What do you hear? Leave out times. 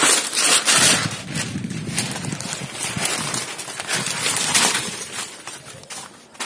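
Newspaper masking and masking tape being peeled off a freshly clear-coated van panel and crumpled: continuous crackling, rustling and tearing paper.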